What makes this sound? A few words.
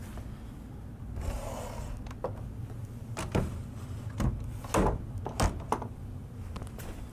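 handling noise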